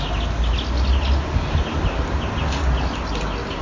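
Small birds chirping, many short high chirps a second, over a low steady rumble.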